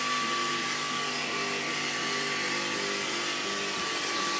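Diode laser engraver running a job: a steady hiss from the laser head's cooling fan and a small pump, with a thin steady whine, and the stepper motors whining on and off as the head moves.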